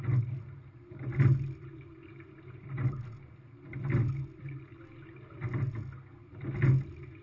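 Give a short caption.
Rowing shell under way at a steady stroke.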